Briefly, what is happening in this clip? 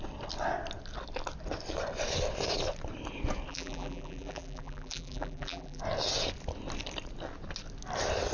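Close-miked chewing of a mouthful of rice and buffalo meat curry, with irregular wet mouth clicks and smacks, and fingers mixing rice on a steel plate.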